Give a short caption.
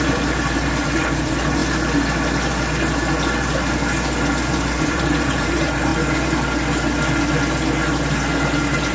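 Aquarium filter running: steady splashing, trickling water with a constant low hum beneath it.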